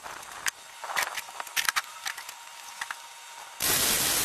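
Chicago Electric 125-amp flux-core wire welder arcing on steel bed-frame angle iron, a steady crackling hiss in one burst of under a second near the end. Before that come scattered light clicks and ticks.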